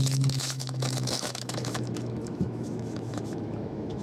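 Foil trading-card pack wrapper crinkling as it is handled, densest in the first second and a half, then fainter rustling and clicks as cards are slid out.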